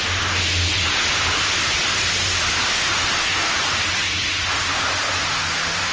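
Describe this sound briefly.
Yamaha Exciter 570 snowmobile's two-stroke engine, fitted with PSI dual pipes and flatside carbs, running along under way.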